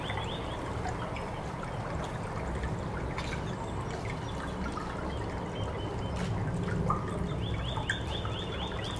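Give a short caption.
Experimental stage soundscape: two runs of about ten quick, high chirps, each slightly falling, with a few sharp clicks between them, over a steady hiss and low hum.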